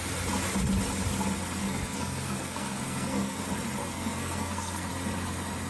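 Small water-filter pump humming steadily while filtered water streams from a thin tube into a plastic bottle, the water cloudy with tiny air bubbles from a new filter cartridge. A short low bump about half a second in.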